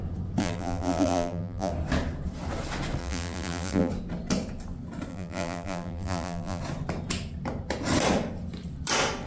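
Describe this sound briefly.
Handling noise from a Samsung Galaxy S24 Ultra's cardboard box and packaging being opened: rustling and sliding, broken by scattered taps and knocks.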